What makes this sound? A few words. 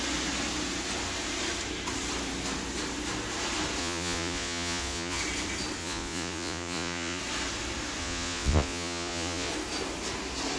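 carpet extractor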